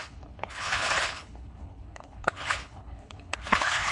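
Toy RC car's small electric drive motors whirring in three short bursts as it drives over a tile floor on its repaired 3D-printed TPU wheel. The last burst has a rising whine, and a couple of sharp clicks fall in a pause about halfway through.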